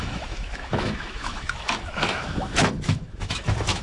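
Knocks and thumps of a red snapper being hauled by hand over the side of a small fibreglass boat onto the deck, the loudest about three seconds in and again near the end, over a steady low rumble of wind on the microphone.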